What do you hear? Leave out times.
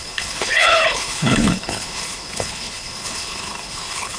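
A colourpoint pet cat purring close up.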